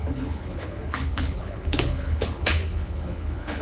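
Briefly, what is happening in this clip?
Scattered light taps and clicks of a wooden spatula against a tawa.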